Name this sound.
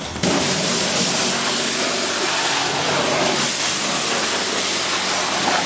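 pressure washer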